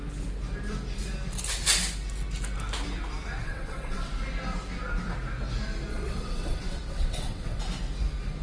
cologne, south, severinsstr, capuccino zubereitung
soundmap koeln/ nrw
capuccino zubereitung beim feinkost italiener auf der severinsstr
28 May 2008